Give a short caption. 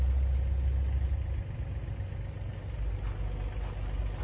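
Yanmar ViO30-5 mini excavator's diesel engine idling steadily.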